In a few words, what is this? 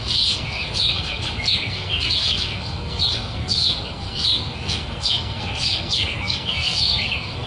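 bird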